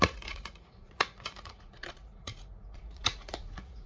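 Plastic packaging being handled: shrink wrap crinkling and a series of sharp clicks, four of them loud, as a Blu-ray case is opened and the disc is taken out.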